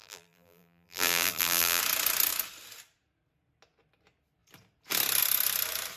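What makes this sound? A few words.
power driver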